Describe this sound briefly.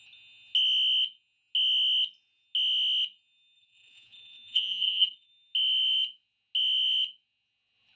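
A Simplex 4099-9001 pull station's handle is pulled down with a click.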